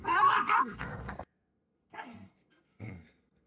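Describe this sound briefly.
Samoyed barking.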